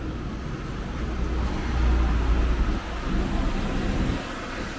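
A car passing close by on a city street: a low rumble that swells to its loudest about two seconds in and dies away about four seconds in.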